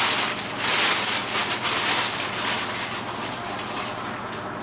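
Plastic carrier bag of crushed digestive biscuits crinkling and rustling as it is handled, loudest at the start and about half a second in, then softer.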